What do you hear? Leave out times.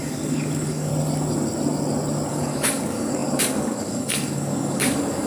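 Fuel gurgling as it is poured from a plastic jerrycan into a backpack brush cutter's tank.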